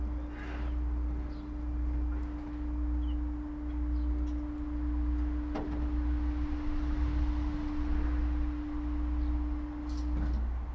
Skehacreggaun, Co. Limerick, Ireland - Mungret recycling centre
Listening to recycling. #WLD2018
18 July 2018